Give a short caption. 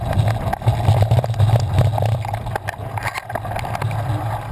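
Mountain bike ridden over a dry dirt trail.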